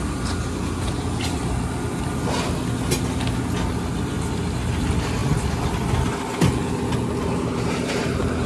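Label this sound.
engine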